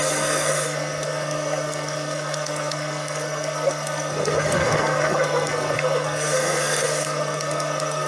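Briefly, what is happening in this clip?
Scuba diver breathing through a regulator underwater.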